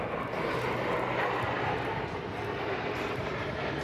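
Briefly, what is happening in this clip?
Jet engines of a formation of four fighter jets flying past in a display, a loud, steady noise.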